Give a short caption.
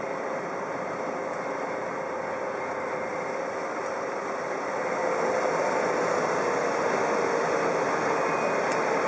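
Cockpit noise of a single-engine propeller plane landing on a dirt airstrip: a steady engine and propeller drone with a faint steady tone.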